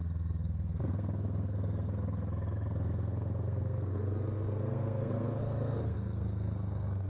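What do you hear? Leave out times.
Kawasaki Vulcan S 650 parallel-twin engine running under way as the motorcycle is ridden.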